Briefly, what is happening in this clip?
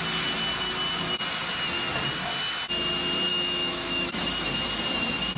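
Cordless drill boring bolt holes through a jon boat's aluminum hull and transom. A steady high whine, dipping briefly several times.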